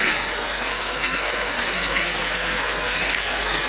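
Water spraying in a steady rushing hiss from the trunk of an Indian laurel (Terminalia tomentosa), a tree that stores water in its trunk.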